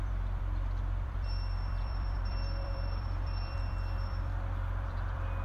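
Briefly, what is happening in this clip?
Two-car diesel multiple unit's engines running at a station, a steady low rumble with hiss above it.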